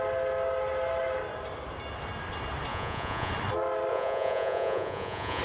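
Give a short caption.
A grade-crossing bell rings as an Amtrak train approaches, its diesel rumble growing louder.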